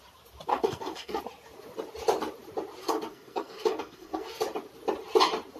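Kitchen knife cutting on a chopping board: a series of irregular short knocks and scrapes, one or two a second.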